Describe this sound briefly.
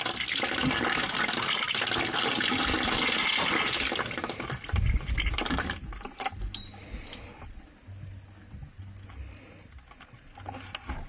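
Water gushing and splashing.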